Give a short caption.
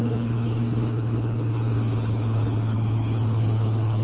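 John Deere diesel tractor engine running flat out under heavy load as it drags a weight-transfer sled down the pulling track, a steady, even drone.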